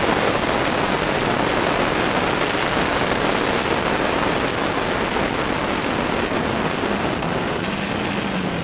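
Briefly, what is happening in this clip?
Heavy wind rushing over the microphone of a sport bike at speed, covering the engine.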